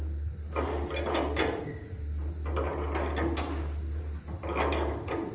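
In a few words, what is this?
wrench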